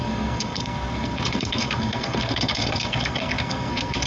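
Computer keyboard typing in quick runs of keystrokes, faint, over a faint steady tone.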